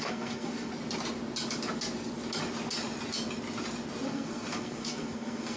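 A utensil stirring sauce in a small metal saucepan, clicking and scraping against the pan at an irregular pace, over a steady low hum.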